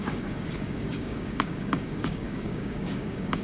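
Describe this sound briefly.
Boxing gloves smacking against focus mitts in short combinations of two or three punches, with pauses between. Under them runs a steady low background rumble.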